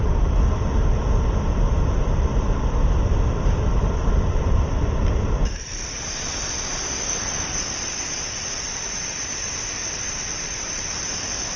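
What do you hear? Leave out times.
A shop fan runs with a low rumble.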